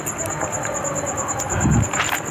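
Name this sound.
mouse click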